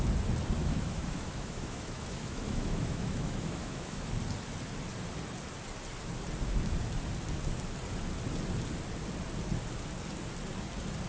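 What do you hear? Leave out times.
Steady rain with rolling thunder.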